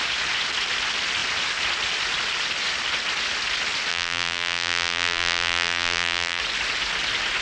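Studio audience applauding steadily, a dense sustained clapping, on an old radio broadcast recording.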